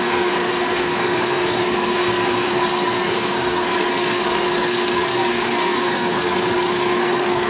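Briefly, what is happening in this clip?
Log-milling machine cutting into a log.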